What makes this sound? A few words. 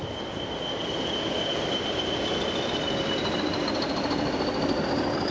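diesel locomotive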